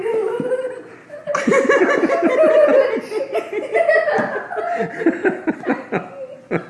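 A person laughing hard in quick, repeated bursts for several seconds, after a drawn-out voice sound at the start.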